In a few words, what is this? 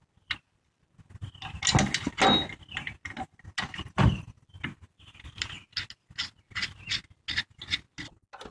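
ratchet wrench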